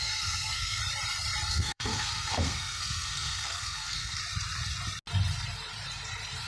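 Ground beef frying in a pan: a faint, steady sizzle that drops out for an instant twice where the footage is cut.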